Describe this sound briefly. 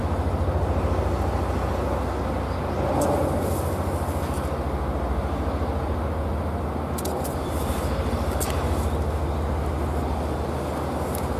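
Steady low drone of a Japan Coast Guard patrol vessel's engines as it passes across the water, with a few brief swells of louder noise.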